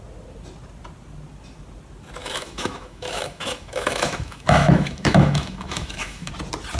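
Scissors snipping through teal cardstock to cut off the corner of an album cover, a run of short cuts and paper rustles starting about two seconds in, the loudest about four and a half seconds in.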